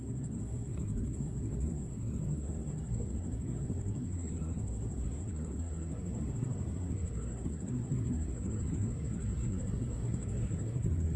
Waterfront Park, Beach at night, The sound of aircraft flying
Zoom H2n MS + XY
4 September 2014, ~20:00